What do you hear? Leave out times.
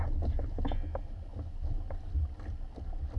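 Wind buffeting the microphone on a Hobie Tandem Island sailing trimaran under sail, over water rushing along and slapping against its hulls in short splashes.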